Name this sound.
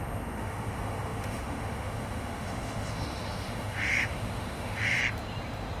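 duck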